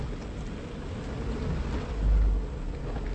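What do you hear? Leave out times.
Jeep engine running steadily with a constant hum, and several short low rumbles of wind hitting the microphone.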